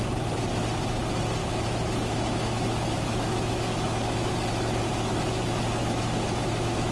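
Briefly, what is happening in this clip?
Large farm diesel engines of a harvester and a John Deere tractor running steadily at working speed: a deep, even drone.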